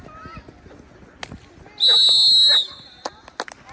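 A referee's whistle blown in one steady high blast about two seconds in, lasting just under a second, marking the play dead. Voices on the sideline around it.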